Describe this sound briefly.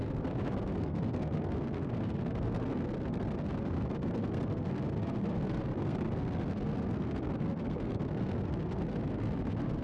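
Motorboat running at speed, about 40 mph, a loud steady rush of wind over the microphone mixed with the engine and the hull running on the water, with no change throughout.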